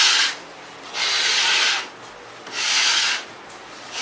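Four long scraping strokes across the particle board benchtop, about one every second and a half, as rough glue spots are smoothed off.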